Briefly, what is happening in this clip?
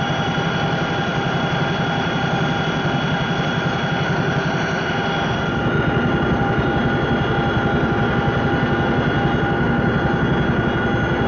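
Cabin noise of a CH-47J Chinook helicopter in flight: a steady high-pitched whine over a continuous heavy drone.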